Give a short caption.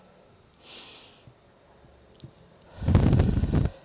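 A woman's breathing picked up close by her handheld microphone: a series of in- and out-breaths.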